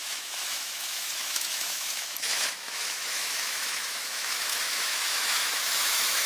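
A pile of dry fallen leaves and withered bracken rustling as it is dug into and turned over with a long-handled tool. The rustling is loudest in the second half and stops shortly before the end.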